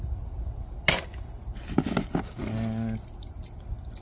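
Sharp metallic click about a second in, then a softer click about a second later, as a steel hive frame grip and other beekeeping hand tools are handled.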